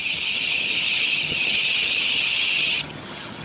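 Morphe Continuous Setting Spray misting onto the face in one long, steady hiss that cuts off suddenly about two and a half seconds in.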